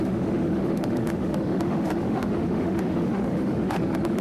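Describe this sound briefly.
Steady, loud cabin noise of a Boeing 737-800 in its climb: the drone of its CFM56 engines and rushing airflow. Frequent small clicks and ticks run through it.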